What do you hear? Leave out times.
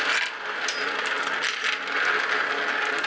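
Several marbles rolling and rattling down a plastic marble run: a continuous rolling rumble as they circle the plastic funnel bowls, dotted with many sharp clicks and clacks as they drop and strike the plastic pieces.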